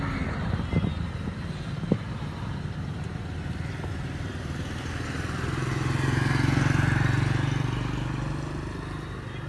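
A motor vehicle passing, its engine sound swelling to a peak about six and a half seconds in and then fading. Two short sharp clicks come about a half and one and a half seconds in.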